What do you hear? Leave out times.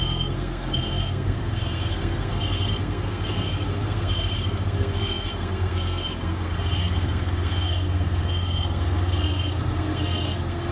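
Rough-terrain forklift's engine running with a steady low rumble, its speed rising and falling a little.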